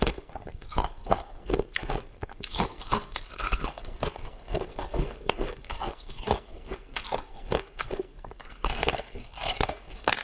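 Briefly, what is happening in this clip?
Close-miked crunching and chewing of frozen ice coated in black sesame: a dense, continuous run of crisp crunches.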